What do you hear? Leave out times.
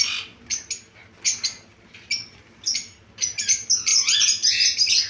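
Many caged Java sparrows chirping together: stretches of dense, overlapping chatter alternate with runs of separate sharp chirps. A faint steady hum sits underneath.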